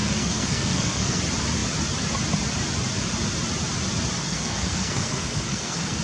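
Steady rushing outdoor background noise with no distinct events, and a brief faint high tone near the end.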